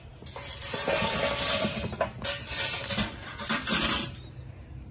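Charcoal briquettes poured into a cast iron hibachi grill's firebox, rattling and tumbling for about two seconds. Then come a few sharp metal knocks, the loudest about four seconds in.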